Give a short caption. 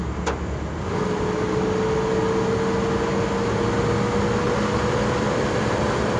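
Engine and road noise of a Toyota vehicle heard from inside the cabin as it drives a winding mountain highway: a steady low engine hum that steps in pitch now and then.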